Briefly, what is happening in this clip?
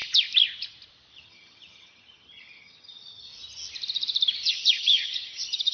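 Birdsong.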